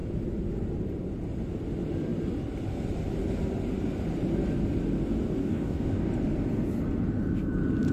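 Steady low outdoor rumble that grows slowly louder, with a few faint clicks near the end.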